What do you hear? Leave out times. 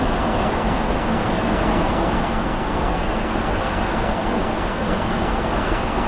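A car driving at a steady speed: continuous tyre and road noise with a low engine hum, unchanging throughout.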